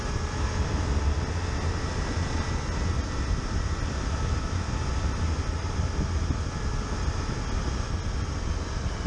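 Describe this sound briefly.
Fiat Panda engine and road noise heard from inside the moving car, a steady low rumble.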